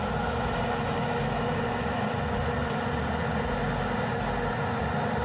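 Steady mechanical hum with several held tones, unchanging throughout, with a few faint ticks.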